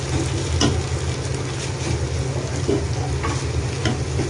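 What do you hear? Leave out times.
Wooden spatula stirring and scraping thick, nearly dry beef varattiyathu in a nonstick pot, with the meat sizzling in oil and the spatula knocking against the pot now and then. A steady low hum runs underneath.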